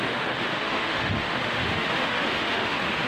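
Heavy rain falling steadily on a wet concrete seawall, an unbroken hiss.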